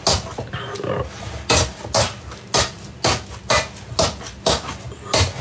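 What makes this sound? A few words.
potato masher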